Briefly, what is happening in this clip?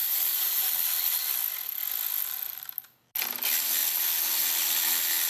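Cordless electric ratchet with a Torx 40 bit running as it spins out a motorcycle fairing frame bolt. It runs in three spells.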